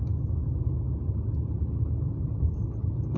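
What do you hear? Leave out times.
Car interior noise while driving on a wet road: a steady low engine and road rumble, with a few brief clicks.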